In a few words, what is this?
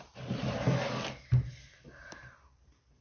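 eating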